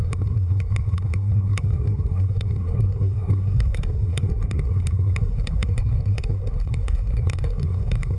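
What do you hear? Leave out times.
Wind buffeting and road rumble on a bicycle's handlebar camera while riding along a tarmac road: a steady low roar, with frequent small clicks and rattles.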